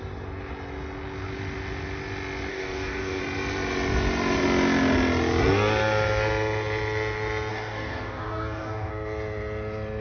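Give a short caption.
Radio-controlled model aeroplane's motor and propeller buzzing overhead as it makes two fly-bys.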